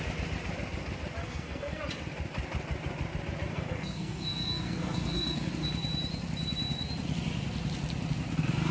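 A vehicle engine running close by, with a low, pulsing rumble that grows louder near the end, and voices in the background.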